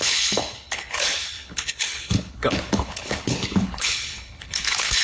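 Glock pistol parts clicking and clacking in two pairs of hands as the pistols are stripped and fitted back together: sharp, irregular clicks of steel slides and polymer frames, sometimes several a second.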